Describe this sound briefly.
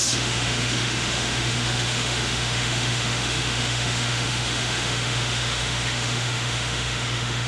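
Automatic overflow bottle filler running, with a steady hiss of liquid rushing through the filling nozzles into the plastic jugs.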